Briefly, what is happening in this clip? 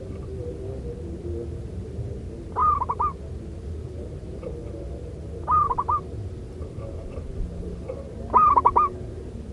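Zebra dove (perkutut) cooing.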